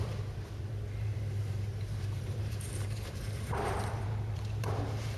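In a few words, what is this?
grappling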